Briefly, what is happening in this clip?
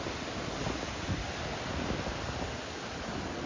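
Pacific surf breaking and washing over a rocky shore, a steady rush of white water, with gusts of wind rumbling on the microphone.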